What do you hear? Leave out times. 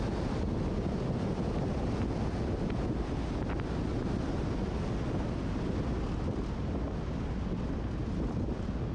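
Steady rush of airflow and wind on the microphone of a glider's onboard camera as it lands and rolls out on a grass field.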